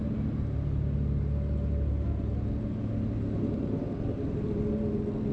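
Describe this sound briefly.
City street ambience: a steady low engine rumble from traffic and machinery.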